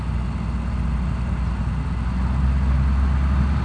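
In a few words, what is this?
diesel locomotive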